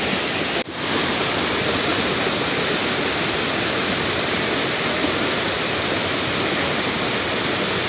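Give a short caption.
Cold lahar floodwater from Semeru, a fast muddy torrent carrying sand and rocks, rushing with a steady loud roar as a fresh, larger surge comes down.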